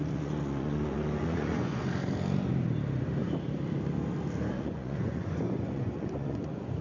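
Motor vehicle engine running steadily while riding along a city street, with road and traffic noise.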